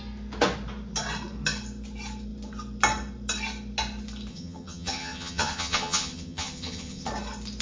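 A spatula stirring whole spices in oil in a metal frying pan, with irregular scrapes and clinks against the pan.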